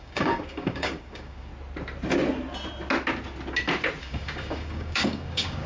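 Irregular sharp clicks and light clatter of small hard parts and tools being handled while working on an engine's ignition wiring, a dozen or so over a few seconds, over a steady low hum.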